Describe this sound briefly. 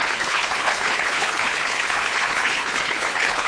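Audience clapping steadily in a dense, loud round of applause for a card stuck into a watermelon.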